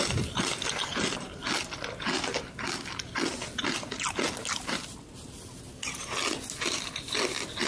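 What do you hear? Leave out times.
Close-up crunching and chewing of crispy pata.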